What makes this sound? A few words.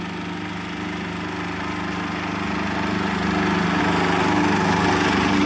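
van engine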